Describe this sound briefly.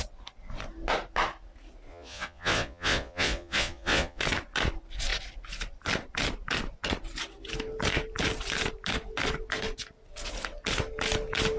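A deck of oracle cards being shuffled by hand.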